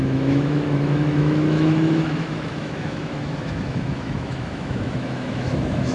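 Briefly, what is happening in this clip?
Land Rover Defender 90's Td5 five-cylinder turbodiesel engine driving round a dirt track, its note rising and falling with the throttle.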